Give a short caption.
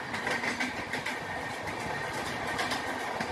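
Passenger train running at speed, its wheels clattering over the rail joints with a steady rush of track noise and a faint steady high whine, heard close alongside a line of standing goods wagons.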